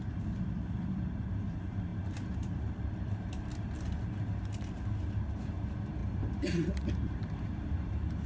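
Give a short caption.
ET2 electric train running along the line, heard from inside the car by the door: a steady low rumble with sharp clicks and knocks from the wheels and car now and then.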